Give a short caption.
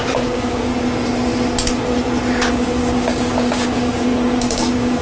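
A few irregular clicks and taps of a steel carving knife and fork against a wooden cutting board while a roasted pork loin is sliced, over a steady low hum.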